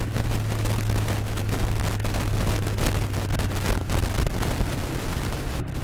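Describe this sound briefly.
Yamaha Vixion's single-cylinder four-stroke engine running under way.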